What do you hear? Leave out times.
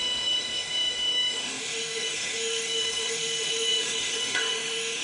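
Electroacoustic drone from a film score: many held high tones layered over a steady hiss.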